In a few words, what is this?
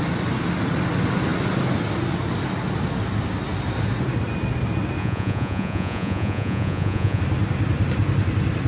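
vehicle engine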